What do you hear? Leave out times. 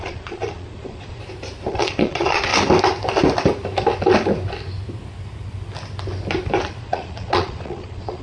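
A kitten shoving its head against and under a wicker toy cart on a towel and mat makes soft, irregular rustling and scuffing in short clusters with brief quiet gaps.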